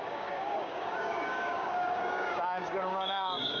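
Spectators shouting and calling out over one another at a youth wrestling match. About three seconds in comes a high, steady whistle blast about a second long, near the end of the period.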